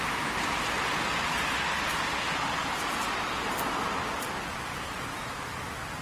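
Steady rushing outdoor background noise with a few faint ticks, easing a little in the second half.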